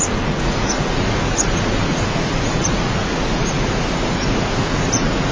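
Six-day-old European goldfinch nestlings giving short, very high begging peeps, scattered irregularly about once or twice a second, as the female feeds them. A steady hiss runs under them and is louder than the peeps.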